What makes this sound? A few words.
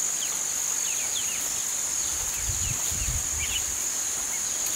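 crickets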